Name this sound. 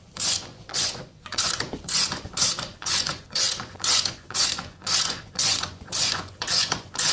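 ratchet wrench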